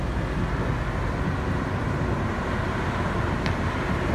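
Fire truck's diesel engine idling with a steady low rumble, with one faint click near the end.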